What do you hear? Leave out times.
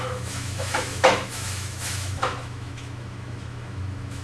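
A few knocks and clatters of things being handled.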